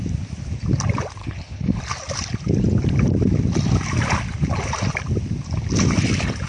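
Bare feet wading and sloshing through shallow muddy water, with irregular splashes, over a low wind rumble on the microphone.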